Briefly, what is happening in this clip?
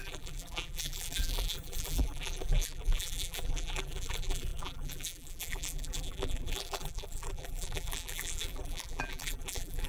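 Close-miked mouth sounds of biting and chewing saucy fried skewered meat: wet, crackly crunching and tearing with many sharp clicks, going on without a break.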